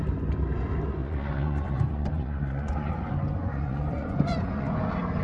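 Black swans calling with soft honks close by, with one short, sharper call about four seconds in, over a steady low motor drone.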